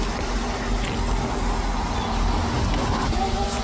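DJI Mini 3 Pro drone hovering overhead, its propellers giving a faint steady buzz, over a low rumble.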